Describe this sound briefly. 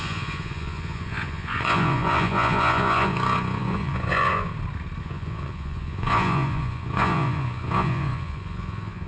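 Quad (ATV) engine idling in a steady low rhythm, revved in several short bursts.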